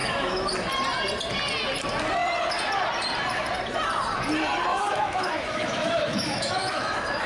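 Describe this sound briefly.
Basketball dribbled on a hardwood gym floor during live play, with a steady murmur of spectators' voices, all echoing in the gymnasium.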